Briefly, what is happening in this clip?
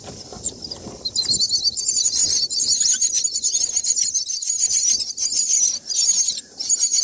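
Common myna nestlings giving rapid, high-pitched begging calls while being fed.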